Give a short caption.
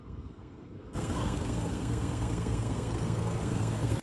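Street traffic noise with a motor vehicle's engine running close by as a steady low hum under hiss.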